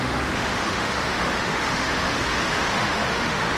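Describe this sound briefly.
Steady city traffic noise from passing cars on a busy street.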